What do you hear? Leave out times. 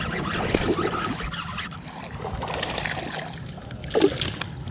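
Fishing reel spinning as a hollow frog lure is cast out and reeled back across the weeds.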